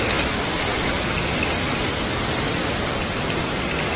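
A steady, even hiss of water with a few faint ticks, and no distinct events.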